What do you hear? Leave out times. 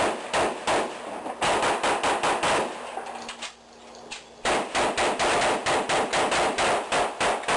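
Rapid semi-automatic gunfire from several shooters firing at once.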